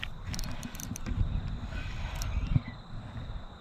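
Low, uneven rumble of handling noise with scattered faint clicks as a spinning reel is wound against a hooked fish.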